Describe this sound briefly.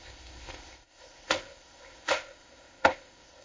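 A hammer driving a bamboo post into the ground.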